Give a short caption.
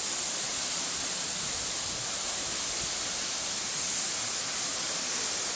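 Angle grinder with a cut-off disc cutting through a steel truck leaf spring.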